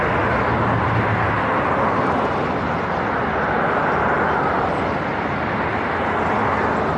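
Road traffic passing on a bridge: a steady rush of tyres and engines that swells and eases several times as vehicles go by.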